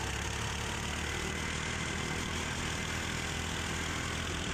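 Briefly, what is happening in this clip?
Go-kart engine running hard, heard onboard, its pitch repeatedly falling and rising again as the kart slows and speeds up.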